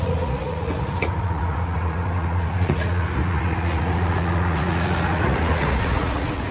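Steady low rumble of an engine running close by, with a few sharp knocks of a cleaver chopping fish on a wooden stump.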